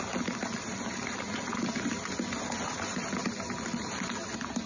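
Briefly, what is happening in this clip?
Electric mochi-making machine kneading mochi.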